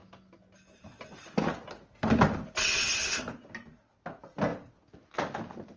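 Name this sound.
air blowgun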